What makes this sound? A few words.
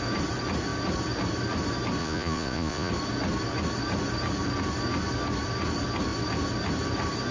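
treadmill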